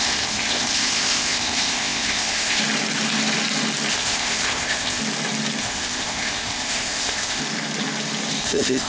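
Skin-on sockeye salmon fillets sizzling steadily in a hot frying pan as more fillets are laid in.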